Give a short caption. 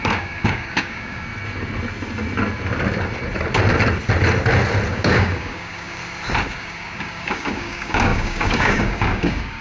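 Dennis Elite 6 refuse truck with its Terberg TA-DE bin lift cycling, over a steady hydraulic and engine hum. Wheelie bins are lifted and tipped into the rear hopper, with three loud spells of banging and clattering as the bins knock and the rubbish drops in.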